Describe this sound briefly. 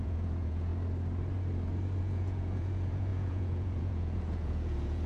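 Polaris Ranger side-by-side utility vehicle's engine running steadily as it drives slowly, a constant low drone.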